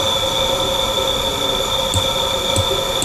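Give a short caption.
A steady high-pitched electrical whine over a faint hum.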